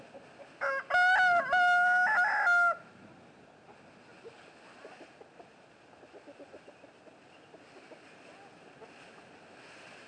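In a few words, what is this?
rooster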